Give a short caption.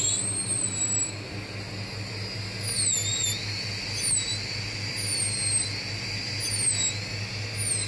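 Corded handheld electric engraving pen whining at high pitch as it cuts into silver. The pitch dips and recovers as the tip digs in.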